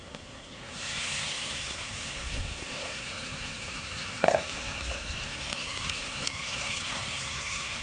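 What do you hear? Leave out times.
Lamb meat and offal sizzling on a hot saj over a wood fire.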